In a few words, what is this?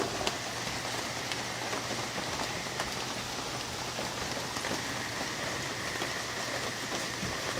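howler monkey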